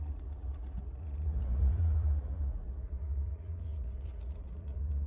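Low, steady rumble inside the cabin of a 1989 BMW 316i on the move, from its four-cylinder engine and the road. It swells for about half a second around one and a half seconds in.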